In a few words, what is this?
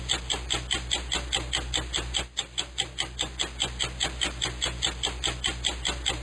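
ticking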